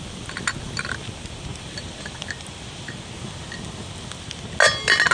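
Pot of cowboy coffee boiling over a campfire, a low steady rumble with a few faint crackles. Near the end comes a quick run of sharp metallic clinks from the pot's lid and bail being handled.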